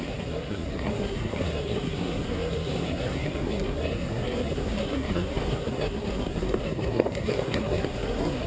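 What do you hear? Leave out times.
Car driving along a road.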